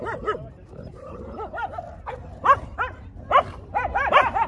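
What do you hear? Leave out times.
Street dog barking in rapid runs of short, yapping barks, several bursts with brief pauses between, as it confronts other dogs.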